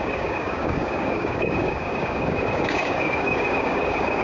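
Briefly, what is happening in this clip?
Diesel locomotive running as it rolls slowly up to the platform.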